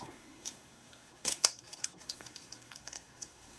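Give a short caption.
Plastic shrink-wrap on a DVD case crinkling and crackling as gloved fingers handle it and pick at it with a small tool: scattered sharp crackles and clicks.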